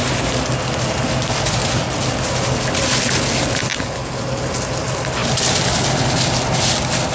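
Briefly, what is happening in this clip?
Five-week-old Weimaraner puppies.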